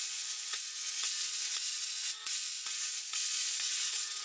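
An electric welding arc burning on a steel square-tubing corner joint, with a steady crackling hiss, a faint steady hum and sharp pops about twice a second.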